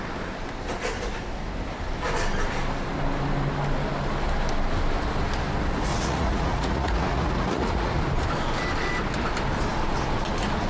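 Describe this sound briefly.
Car engine and road noise heard from inside the cabin as the car creeps slowly up to a gate and waits.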